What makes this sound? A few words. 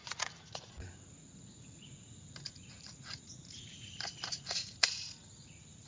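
toy gun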